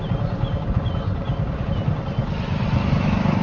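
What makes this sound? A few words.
motorcycle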